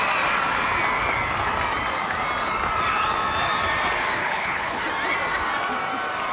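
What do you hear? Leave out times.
Stadium crowd cheering and screaming, with many high shouts and whoops over a steady roar. It slowly dies down.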